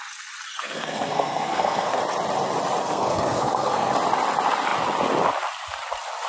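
Wind rushing over the microphone on a moving motorcycle, an even rushing noise that swells about half a second in and eases near the end, with a low bump just before the end.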